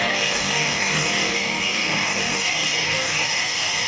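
Prescott PT0825401 table-top miter saw cutting through an aluminium extrusion: the motor runs steadily under load, with a high, steady whine over harsh cutting noise.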